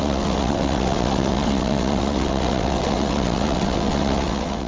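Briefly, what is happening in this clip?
Boat engine running at a steady cruising speed as the boat skims across shallow flats, a constant drone.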